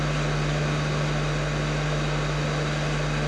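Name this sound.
electric fan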